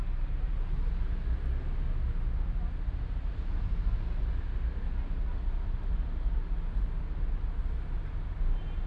drunken homeless man at tram station uttering single vowels while tram arrives
soundmap d: social ambiences/ listen to the people - in & outdoor nearfield recordings